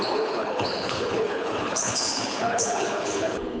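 A basketball game on a gym floor: a ball bouncing, sneakers giving short high squeaks on the boards, and children's voices in a large hall.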